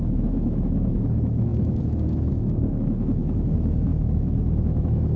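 Loud, steady low rumble with a droning hum in it, which sets in just before and holds without a break.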